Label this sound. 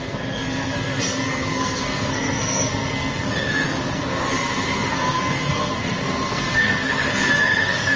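freight train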